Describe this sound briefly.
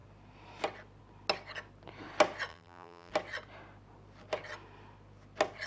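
Kitchen knife slicing an orange on a cutting board.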